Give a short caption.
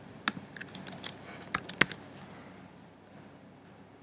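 Keystrokes on a computer keyboard.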